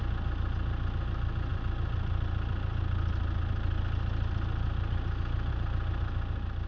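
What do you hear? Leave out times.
Safari vehicle's engine running steadily with a deep rumble.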